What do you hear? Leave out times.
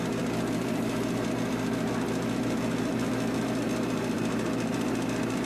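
Steady low mechanical hum throughout.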